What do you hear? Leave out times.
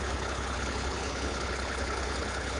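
Caterpillar 3306 direct-injection six-cylinder diesel engine starting after sitting 15 years.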